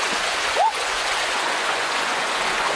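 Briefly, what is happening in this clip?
Shallow river running over rocks: a steady wash of flowing water.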